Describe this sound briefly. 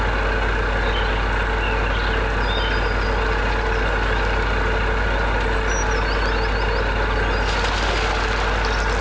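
Narrowboat engine running steadily nearby, a constant low drone.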